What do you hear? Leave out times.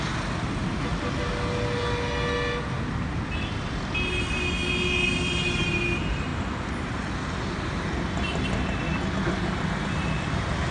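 Busy road traffic of motorbikes, scooters, auto-rickshaws and cars running steadily, with vehicle horns honking several times throughout.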